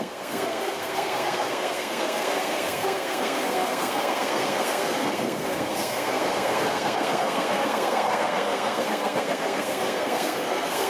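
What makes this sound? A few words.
freight train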